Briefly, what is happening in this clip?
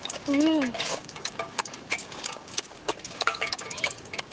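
Close-up eating sounds of roasted chicken being bitten and chewed: a dense, irregular crackle of crunching and mouth clicks.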